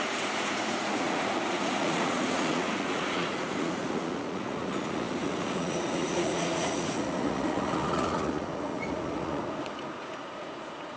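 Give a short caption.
Freight train of ethanol tank cars rolling past, steel wheels clicking over rail joints, with some high-pitched wheel squeal.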